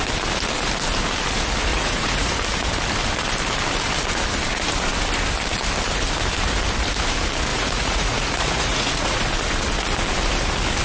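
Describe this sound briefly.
Steady rain falling and pattering on surfaces, with scattered sharper drop ticks.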